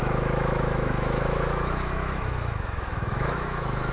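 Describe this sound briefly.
Bajaj Dominar 400's single-cylinder engine pulling away from a stop and accelerating. Its pitch rises.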